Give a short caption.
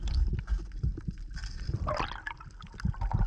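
Water gurgling and sloshing over a constant low rumble.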